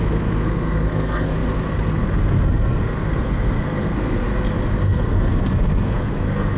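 Car in motion heard from inside the cabin through a dashcam: a steady low engine and road rumble with a faint steady whine above it.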